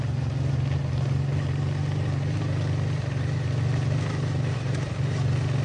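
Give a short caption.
An engine running steadily at a constant speed, a low, even drone with no revving.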